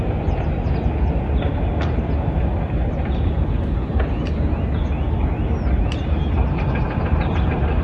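Small birds chirping in many short, high calls over a steady low rumble of distant city noise.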